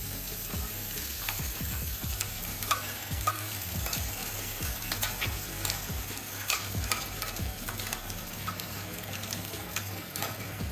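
Wet masala paste of yogurt, green chillies and cashews sizzling steadily as it is spooned into hot oil and fried onions in a kadai. Many small clicks and scrapes from a spoon scraping the steel grinder jar and a spatula stirring the pan.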